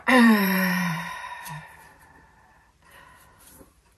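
A woman's long voiced sigh, falling in pitch over about a second, followed by a brief clearing of the throat.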